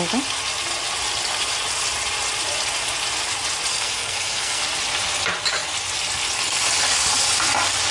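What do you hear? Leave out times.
Crab pieces sizzling in hot oil in a pan on a gas stove while a steel spoon stirs them.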